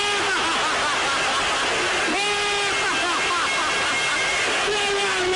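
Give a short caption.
Broadcast football match sound: a stadium crowd's continuous din under an excited commentator's voice calling the play.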